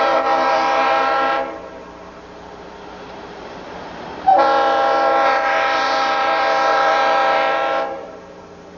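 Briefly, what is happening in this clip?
Diesel freight locomotive's air horn sounding a chord in two long blasts and a short one, the opening of the grade-crossing signal, each blast starting sharply. Before the first blast, a rushing noise from the approaching train.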